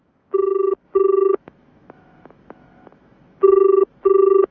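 A telephone ringing in the British double-ring pattern: two short rings, a pause of about two seconds, then two more short rings.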